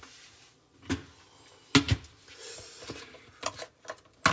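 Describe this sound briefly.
Hard plastic dishwasher spray-arm parts knocking and clicking as they are handled and fitted onto the tub base. There are a handful of sharp knocks.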